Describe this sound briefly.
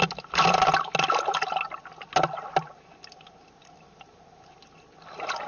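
Churning water and bubbling recorded underwater as a dog dives and paddles close to the camera, in two loud bouts.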